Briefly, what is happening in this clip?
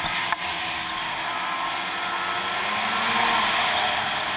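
Snowmobile engine running at trail speed with a steady rush of wind and track noise.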